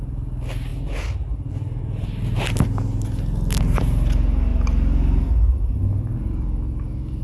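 Low engine hum of a passing vehicle, swelling for a few seconds and then fading, with two sharp clicks about a second apart near the middle.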